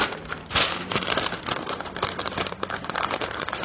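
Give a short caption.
Sheet of baking paper crinkling and rustling as it is folded and tucked in around the edges of a baking dish: a faint run of small crackles.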